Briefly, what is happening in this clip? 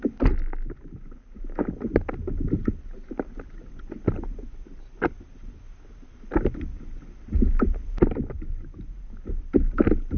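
Small waves slapping and knocking against the hull of an Itiwit 11 inflatable stand-up paddle board in irregular bursts, over a steady low rumble.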